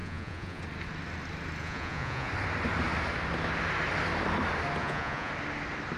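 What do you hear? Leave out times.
Road traffic on a multi-lane highway: cars and motorcycles driving past with a steady wash of tyre and engine noise.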